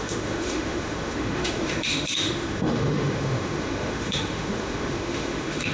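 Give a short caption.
Metal garlic press clinking and clicking as garlic cloves are squeezed and scraped off into a plastic bowl.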